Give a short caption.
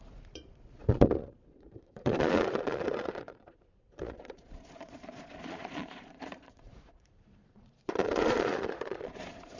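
Stones being dropped by hand into a plastic container, clattering against the plastic and against each other in about four bursts with short pauses between.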